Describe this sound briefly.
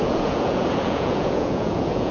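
Ocean surf washing up the beach as a steady rush of whitewater, with wind on the microphone.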